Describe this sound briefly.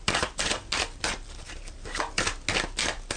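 A deck of oracle cards being shuffled by hand.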